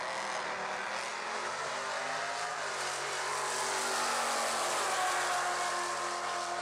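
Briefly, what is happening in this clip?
A front-engine dragster's engine at full throttle as it launches and runs down the drag strip.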